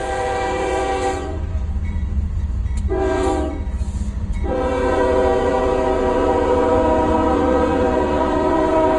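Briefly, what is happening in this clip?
Union Pacific GE ES44AC locomotive's air horn sounds a long blast, a short one and a final long blast as the locomotive passes close by. After the horn, the steady low rumble and wheel noise of double-stack container well cars rolling past.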